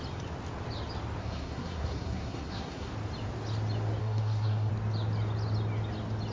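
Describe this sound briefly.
Small birds chirping in many short, high notes scattered throughout, over the rustle of a light breeze in the trees.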